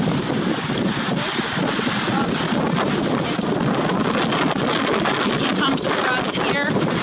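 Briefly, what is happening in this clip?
Wind buffeting the microphone, a loud steady rushing, with rustling as the camera is carried in among spruce branches.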